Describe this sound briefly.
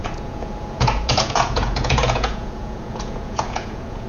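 Typing on a computer keyboard in four short bursts of rapid keystrokes.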